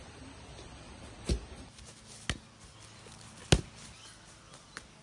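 A few separate sharp thumps, roughly a second apart, the loudest one just past the middle, over a faint room background.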